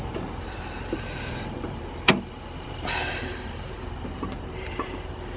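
A few knocks as an aluminium intake manifold is handled and worked into place in the engine bay, one sharp knock about two and a half seconds in, over a steady low rumble.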